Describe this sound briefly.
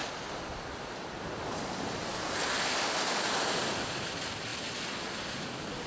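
Storm waves breaking against a promenade sea wall under a continuous roar of surf.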